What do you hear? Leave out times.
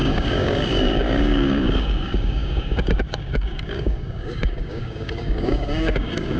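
MX1 motocross bike engines revving, their pitch repeatedly rising and falling as they accelerate and shift.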